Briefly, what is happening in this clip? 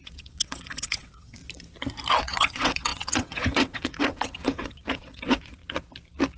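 Close-miked wet chewing and lip-smacking of soft raw liver, many quick sticky clicks and squelches in irregular flurries.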